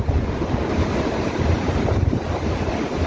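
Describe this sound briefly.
Steady rushing noise: wind buffeting the microphone over water flowing in a shallow fountain basin.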